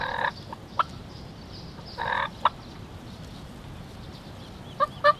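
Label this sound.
wild turkey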